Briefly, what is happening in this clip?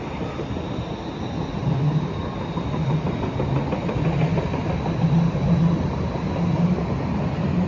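Siemens Combino low-floor light rail train (Rheinbahn NF8U) running past on the tunnel ramp.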